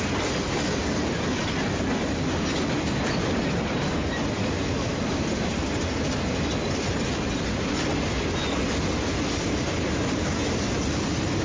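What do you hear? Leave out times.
Freight cars of a passing freight train rolling by close at hand: a steady rumble of steel wheels on rail with clickety-clack over the rail joints.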